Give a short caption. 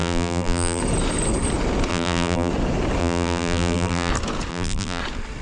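Wind rushing over the microphone of a handlebar-mounted camera, mixed with mountain bike tyres rolling over a loose gravel dirt trail.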